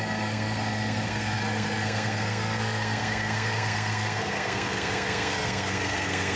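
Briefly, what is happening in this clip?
Engines of vehicles climbing a steep grade close by: a steady low engine hum throughout.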